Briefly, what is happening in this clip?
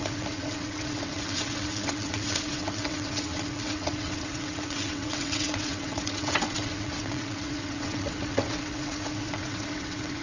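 Thick spinach gravy simmering and sputtering in a pan, with scattered pops over a steady hum.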